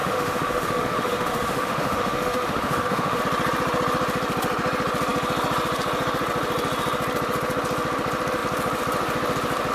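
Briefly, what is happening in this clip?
Small engine idling steadily: an even, unchanging hum with a fine rapid pulse.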